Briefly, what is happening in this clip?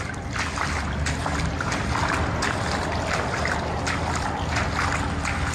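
Water trickling and dripping in a concrete tunnel: many irregular short taps over an even wash, with a steady low hum underneath.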